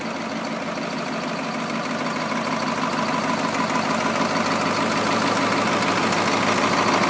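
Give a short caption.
Detroit Diesel 8.2-litre V8 of a 1998 Ottawa YT-30 yard spotter idling steadily with its cab tilted up, the engine exposed.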